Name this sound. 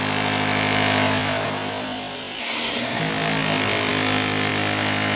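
demolition hammer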